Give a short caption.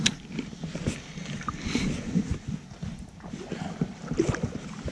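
Spinning reel cranked in short spells during a jig retrieve after a cast, with faint, irregular clicks and soft knocks.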